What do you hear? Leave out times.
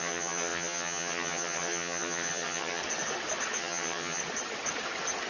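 Small stream running over rocks: a steady rush and trickle of water.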